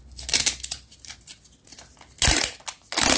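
Wrapping being torn and peeled off a plastic ball-shaped toy capsule in a few short rips, the two loudest in the second half.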